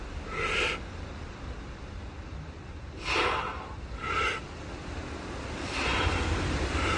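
A lifter breathing forcefully during a set of close-grip barbell bench presses with 90 kg: sharp breaths about half a second in and twice around the middle, then heavier, quicker breathing in the last few seconds as the set goes on.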